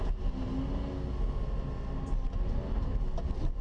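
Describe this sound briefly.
Cat 316E hydraulic excavator heard from inside its cab, its diesel engine running at full throttle in economy mode with a steady low rumble and whining tones that shift in pitch as the boom and bucket work.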